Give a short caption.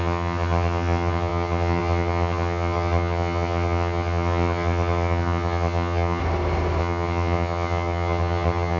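The diesel engine of a 2004 John Deere X595 garden tractor runs steadily under load, driving its 47-inch front-mounted snow blower through deep snow. A low engine drone carries a steady higher whine.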